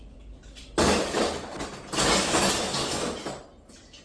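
Rummaging through a clear plastic storage tote of ornaments: plastic rustling and rattling in two loud stretches, the first starting suddenly about a second in.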